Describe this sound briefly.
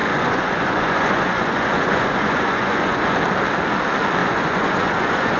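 Steady rush of airflow over a small wing-mounted camera on a Phoenix 1600 RC glider in flight, an even noise with no changes or sudden sounds.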